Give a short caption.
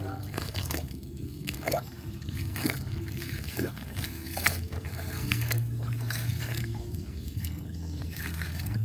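Shallow water trickling and dripping over a wet tidal mudflat, with many small irregular pops and clicks, over a low steady rumble.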